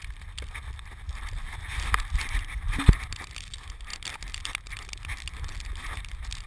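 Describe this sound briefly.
Rustling and knocking of a camera worn on a dog's back as the dog moves through snow: fur and harness rubbing on the camera, with many short crackly clicks.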